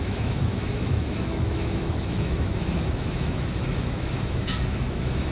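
Air bike's fan whooshing steadily as it is pedalled hard, with a pulsing rush of air. A brief click about three-quarters of the way through.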